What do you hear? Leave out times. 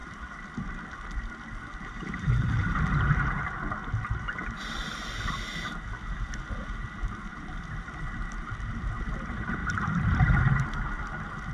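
Scuba diver breathing through a regulator underwater, four breaths in all.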